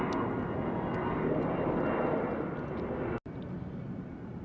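Airplane flying overhead: a steady rushing engine drone that swells and then cuts off suddenly about three and a half seconds in, leaving quieter background noise.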